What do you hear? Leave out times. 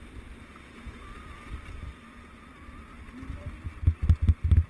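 Plastic sled sliding fast over packed snow: a steady scraping hiss that builds as it picks up speed.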